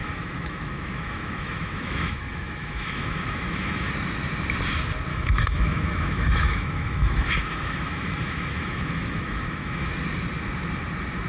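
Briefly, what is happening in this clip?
Steady wind rush over a camera microphone in paraglider flight.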